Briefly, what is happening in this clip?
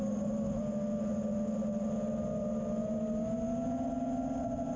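Dingo 6 FPV quadcopter's motors and propellers humming steadily in flight.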